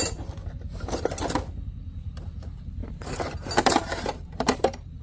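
Metal parts clinking and rattling in four short bursts, the loudest near the end with a brief high ring, over a steady low hum.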